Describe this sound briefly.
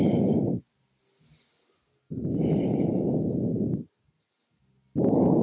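A man breathing deeply and audibly while holding a yoga bridge pose.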